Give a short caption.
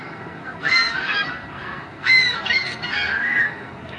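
A flock of waterbirds calling: many overlapping calls that bend in pitch.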